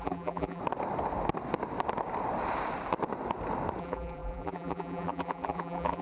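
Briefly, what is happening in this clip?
Aerial firework shells bursting overhead in a dense, unbroken run of pops and crackles.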